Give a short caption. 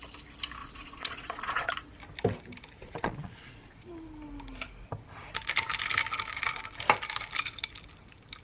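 Kitchen tableware sounds: chopsticks and a frying pan clinking and tapping, ice knocking in a glass, and liquid poured into a glass of ice in a few hissing stretches.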